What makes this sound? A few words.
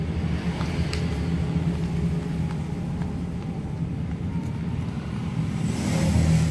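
engine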